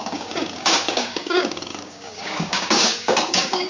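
Sharp knocks of a plastic floorball stick and a hollow plastic floorball striking a wooden floor: one about a second in, then three in quick succession about three seconds in.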